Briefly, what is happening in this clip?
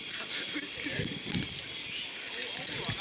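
Scattered clicks and knocks of gear and camera handling.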